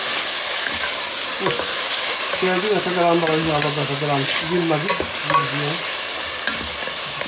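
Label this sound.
frying onions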